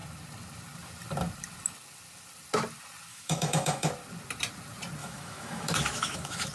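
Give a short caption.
Curry frying and sizzling in a pan while it is stirred, with a ladle knocking and scraping against the pan several times.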